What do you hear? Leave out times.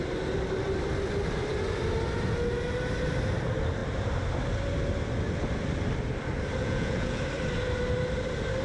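Electric go-kart motor whining, its pitch rising and falling as the kart speeds up and slows through the corners, over heavy wind rumble on the helmet-mounted camera.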